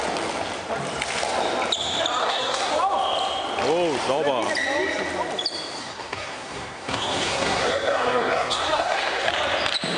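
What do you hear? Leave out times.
Indoor floor hockey in play in a gym hall: players shouting and calling to each other, with sharp clacks of plastic sticks and ball and short high squeaks of sports shoes on the hall floor.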